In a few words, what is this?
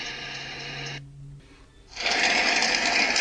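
machine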